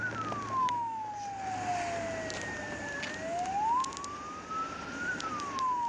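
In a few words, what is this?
ambulance siren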